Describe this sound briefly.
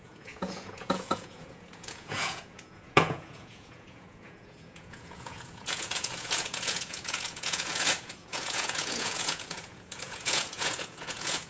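Plastic inner bag of a boxed cake mix crinkling and rustling as the dry mix is poured and shaken out into a glass mixing bowl.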